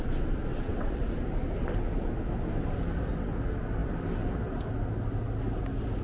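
Steady low rumble of background machinery or room noise, with a few faint clicks.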